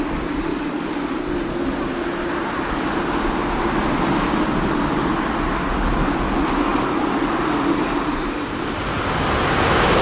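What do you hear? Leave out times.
Jet airliner engines at takeoff power.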